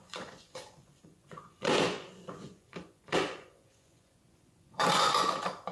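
Hard plastic knocks and clatter from a food processor bowl being handled and packed with sliced shallots and garlic, the motor not yet running: scattered light taps, a sharp knock about one and a half seconds in, another just after, and a denser clatter near the end.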